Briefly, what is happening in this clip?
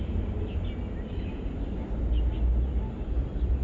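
Outdoor riverside ambience: scattered short bird chirps over a steady low rumble.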